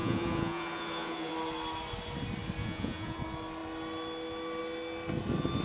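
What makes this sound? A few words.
RC airplane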